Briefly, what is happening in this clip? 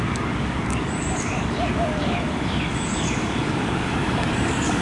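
Steady rumble of road traffic, with small birds chirping over it in short, high calls that fall in pitch, coming in scattered clusters.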